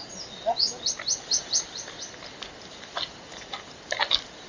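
A small bird calling: a quick run of about eight short, high chirps in the first half, followed by a few scattered single chirps.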